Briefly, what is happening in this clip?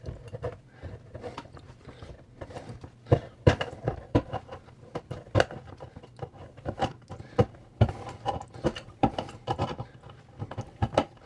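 Handheld hole punch biting into a tin can's steel lid around its rim, a fast, irregular run of sharp metal clicks with scraping of tin as the lid is cut open. The sound is sped up to double speed.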